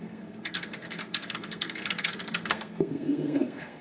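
Fast typing on a backlit computer keyboard: a dense run of key clicks that ends with one sharp click about three seconds in.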